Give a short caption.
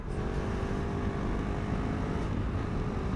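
KTM RC 390's single-cylinder engine running steadily at speed on the highway, under a heavy rush of wind noise.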